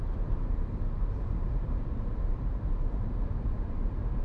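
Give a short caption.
Hyundai i10's 1.0-litre three-cylinder petrol engine heard from inside the cabin while cruising at a steady speed: a low, even hum mixed with tyre and road noise.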